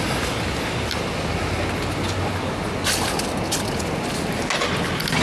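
Steady low hum of an idling motor vehicle over street noise, with a few light clicks and a sharper knock near the end as the camera is jostled.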